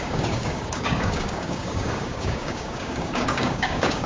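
Footsteps and shuffling of several people moving about on a wooden floor. Scattered soft knocks and rustles come in a pair about a second in and a cluster near the end.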